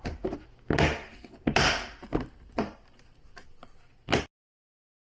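Snap-on lid of a white plastic fermenting bucket being pressed down around the rim to seal it: a series of sharp plastic snaps and knocks, the loudest about one and two seconds in, the last about four seconds in.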